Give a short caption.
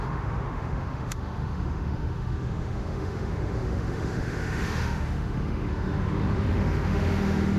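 Road traffic: a continuous low rumble of engines and tyres.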